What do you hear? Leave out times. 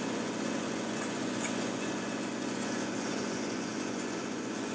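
Engine of a tracked 9700-VTR direct-push soil drill rig running steadily.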